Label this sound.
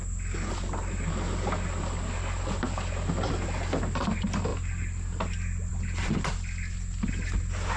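fish trap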